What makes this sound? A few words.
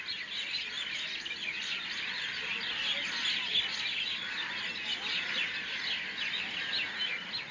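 birds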